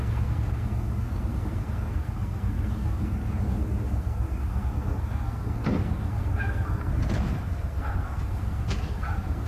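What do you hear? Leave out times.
Union Pacific diesel freight locomotives working under power to get a mixed freight moving from a stand, a steady deep engine rumble.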